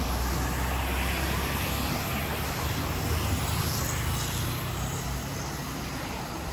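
City bus passing close by, its low engine sound loudest at the start and fading over the next few seconds, with steady road traffic noise from passing cars.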